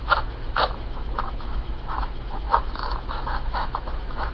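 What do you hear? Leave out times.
Hands pressing and handling a small cardboard egg carton: irregular small crinkles, taps and scrapes, with a steady low hum underneath.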